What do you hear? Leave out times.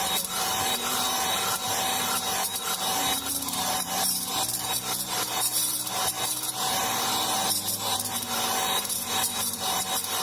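Electric hand mixer running steadily with a constant motor whine, its beaters scraping and rattling through crumbly cooked choux dough in a stainless steel saucepan. The dough is being beaten to cool it down before the eggs go in.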